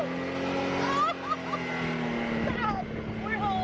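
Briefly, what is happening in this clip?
Side-by-side dune buggy's engine running under way. Its pitch sinks slowly.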